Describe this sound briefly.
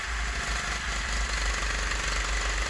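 Go-kart engine heard from on board.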